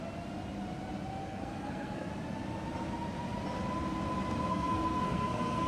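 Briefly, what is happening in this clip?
Newag Impuls electric multiple unit pulling away and accelerating. Its traction drive whines in tones that climb in pitch in steps as it gathers speed, and it grows louder as it comes closer.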